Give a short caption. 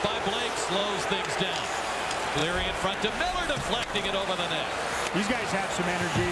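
Ice hockey arena sound: steady crowd noise from the stands, with sharp clacks of sticks on the puck and the puck banging off the boards now and then.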